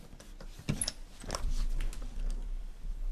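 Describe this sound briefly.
Camera handling noise: irregular clicks and knocks with a low rumble as hands grip and move the camera.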